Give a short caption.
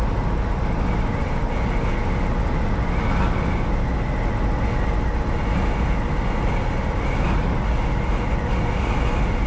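Semi-truck driving on the highway: a steady engine drone and road rumble with a faint, constant hum above it, unchanging throughout.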